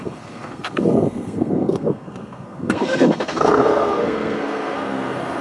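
Alfa Romeo Giulia engine being started after a jump start for a dead battery: a stretch of cranking, the engine catching about three seconds in, then idling steadily.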